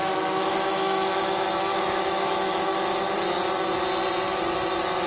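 DJI quadcopter drone hovering, its propellers making a steady hum of several tones.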